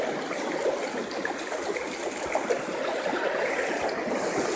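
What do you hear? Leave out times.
Shallow river water running and gurgling steadily over rocks and stones.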